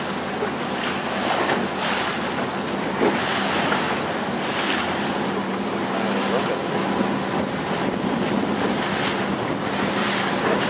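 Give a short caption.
A small motorboat under way: its motor runs steadily under a constant rush of water.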